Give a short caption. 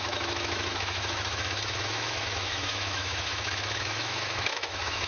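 2009 Polaris Sportsman 550's single-cylinder engine running loud, its drive-belt clutches uncovered, with about five sharp pops spread across the run. The owner takes the popping for a fault inside the transmission, on its right side.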